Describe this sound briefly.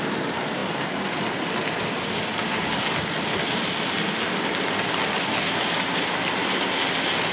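Model railway locomotive hauling a loaded goods train round the track: a steady rattling whir of its motor and wheels on the rails, with a few small clicks.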